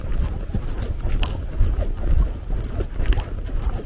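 Footsteps on a dirt footpath, about two steps a second, each a soft thud with a little crunch.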